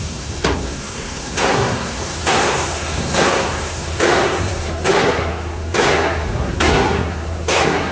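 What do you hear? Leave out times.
Steady low hum.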